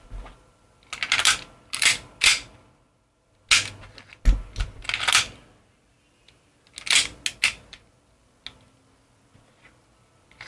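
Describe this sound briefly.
WE Knight Hawk gas-blowback airsoft pistol, a 1911-style handgun, being worked by hand: sharp metallic clacks of its slide and action, some single and some in quick groups of two or three, at uneven intervals.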